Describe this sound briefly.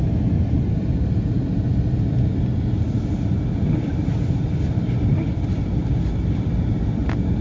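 Car cabin noise while driving on a snowy road: a steady low rumble of engine and tyres, with a few faint ticks now and then.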